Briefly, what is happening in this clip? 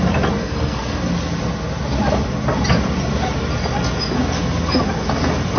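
Hydraulic excavator's diesel engine running steadily while its bucket breaks up a building.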